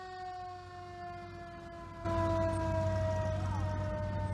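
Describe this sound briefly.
A low rumble.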